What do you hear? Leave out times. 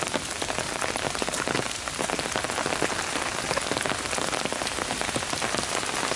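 Heavy downpour pelting a gravel path and thick foliage: a dense, steady hiss of rain with many sharp ticks of single drops striking close by.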